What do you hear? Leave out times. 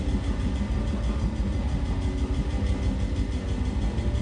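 Live rock band playing: electric guitars, bass guitar and drum kit, loud and steady with a heavy low end.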